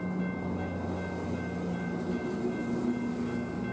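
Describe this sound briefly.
Diesel train running close by.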